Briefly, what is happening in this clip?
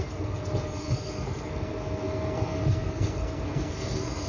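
A moving passenger train heard from an open coach doorway: a steady rumble with frequent irregular wheel-on-rail clicks and clatter, and faint whining wheel squeal that slowly rises in pitch, as it runs close past a line of covered goods wagons.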